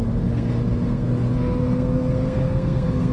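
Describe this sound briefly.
2017 Chevy Impala's V6 with resonator and muffler deleted, heard from inside the cabin under full-throttle acceleration.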